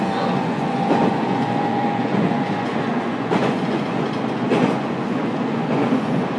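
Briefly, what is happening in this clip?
JR Kyushu 813 series electric train (Toshiba GTO inverter) running, heard from inside the motor car.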